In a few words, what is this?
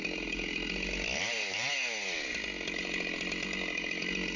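chainsaw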